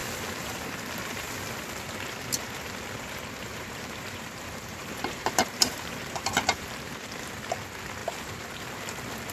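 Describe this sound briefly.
Steady heavy rain falling on a tarp shelter.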